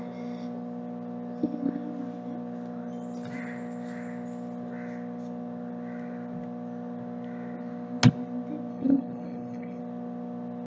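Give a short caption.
A steady electrical hum made of several held tones, with a few short knocks and taps from a clay pot and paint jars being handled on a wooden table.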